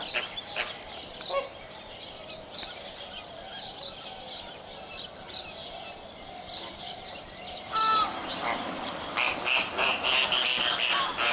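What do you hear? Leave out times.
A flock of flamingos honking.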